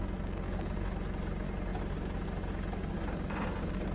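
Toyota forklift's engine running steadily, an even low drone. A brief higher sound rises over it about three and a half seconds in.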